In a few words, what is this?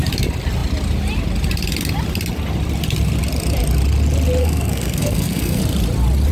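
boat engine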